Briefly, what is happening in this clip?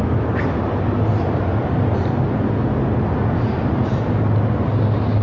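Steady low hum and even hiss of a large hall's room tone, with a few faint clicks.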